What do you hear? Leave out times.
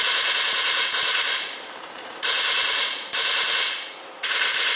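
A home-built pulse detonation engine firing as a rapid, continuous train of sharp pulses. It cuts out briefly and picks up again several times, running unevenly because its tune is not yet right.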